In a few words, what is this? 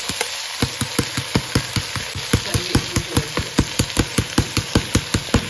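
colander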